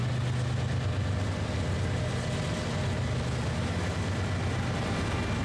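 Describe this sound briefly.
Norfolk Southern diesel freight locomotives running with a steady low engine drone, growing slightly louder as the train approaches and passes close by.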